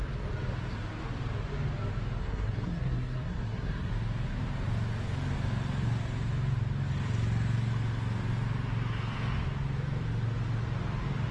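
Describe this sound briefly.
City street traffic.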